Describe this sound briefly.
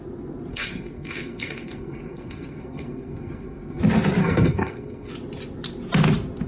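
A glass vinegar bottle with a metal screw cap being handled on a counter: a scatter of small sharp clicks.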